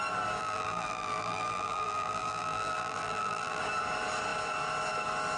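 Fire engine's Federal Signal siren held at a high, steady pitch, sagging slightly about a second in and then holding, heard from inside the cab over the truck's engine.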